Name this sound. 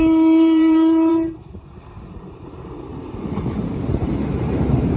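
train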